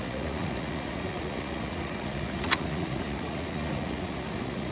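A steady low rumble of background noise, with one sharp click about two and a half seconds in.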